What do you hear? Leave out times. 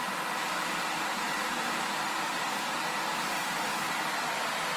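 Rotobrush duct-cleaning machine running, its vacuum motor making a loud, steady noise without change.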